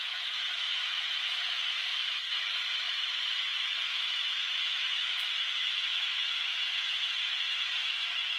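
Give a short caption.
Märklin HO-scale model electric locomotives, SBB Re 6/6 type, rolling slowly with a heavy ore train, giving a steady, even hiss with a faint whine and a few light clicks.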